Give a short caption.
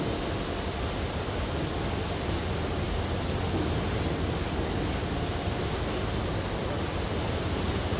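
Steady rush of propeller-churned water from a car ferry holding against its dock slip, over a constant low rumble from the ship.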